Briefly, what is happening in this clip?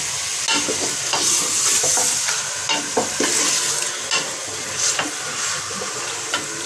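Chunks of meat sizzling in hot oil in an aluminium pressure cooker as they are browned, stirred with a wooden spoon, with frequent sharp clicks and knocks.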